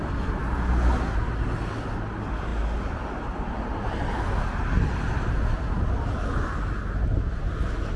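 City street traffic noise: a steady wash of car sound with a low rumble.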